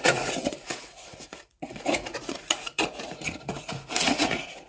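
Small cardboard product box being opened by hand: a run of short scraping, rustling and clicking noises as the flap is worked open and the contents are moved, with a couple of brief pauses.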